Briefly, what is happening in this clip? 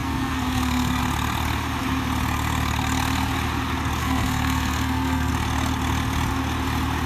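Swaraj 855 tractor's three-cylinder diesel engine working under load as it drives a Shaktiman silage harvester chopping standing maize. It makes a continuous steady drone with a constant hum, mixed with the engine of the tractor hauling the silage trailer alongside, growing slowly louder as the rig approaches.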